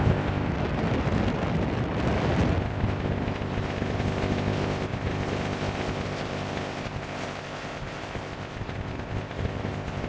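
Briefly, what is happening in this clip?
Steady rushing noise of wind buffeting the microphone and water streaming past the hull of a moving speed boat.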